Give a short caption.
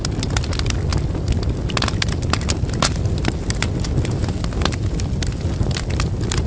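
Wood fire crackling in a fireplace, with many irregular sharp pops and snaps over a steady low rumble.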